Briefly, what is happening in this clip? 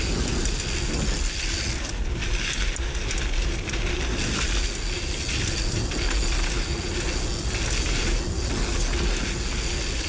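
Wind rushing over an action camera's microphone on a fast mountain-bike descent, a steady deep rumble, mixed with the Giant Reign's tyres rolling over dirt singletrack and the odd knock from the bike.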